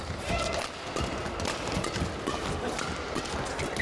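Badminton doubles rally: rackets striking the shuttlecock in a fast exchange, sharp smacks at about two a second, irregularly spaced.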